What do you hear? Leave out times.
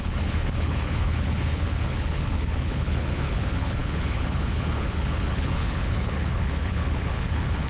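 Car in motion on a wet, slushy road, heard from inside the cabin: a steady low rumble of engine and tyres under an even road hiss.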